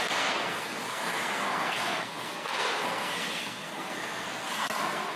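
Hockey skate blades scraping and carving on rink ice in several loud swells, with a couple of sharp clacks of stick on puck, one right at the start and one near the end.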